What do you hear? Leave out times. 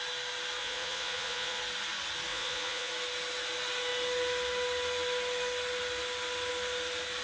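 Makita compact trim router spinning as the spindle of an MPCNC (Mostly Printed CNC), carving a pine board inside a wooden enclosure: a steady high whine with cutting noise, and a higher tone that swells and fades several times as the machine works.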